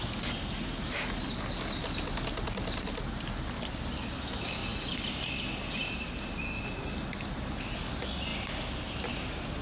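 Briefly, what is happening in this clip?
Insects buzzing.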